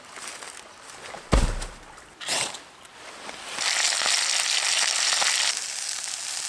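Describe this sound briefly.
A sequence of outdoor camp sounds: a rushing forest stream.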